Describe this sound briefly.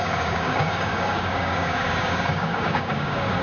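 Caterpillar 375 LME excavator's diesel engine and hydraulics working under load as it swings, dumps and digs, with a steady heavy engine note and a whine that rises and falls.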